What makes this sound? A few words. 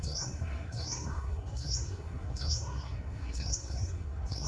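bird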